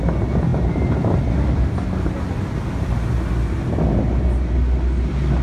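Bellagio fountain water jets rushing and their spray falling back onto the lake, as a steady noisy wash over a low rumble.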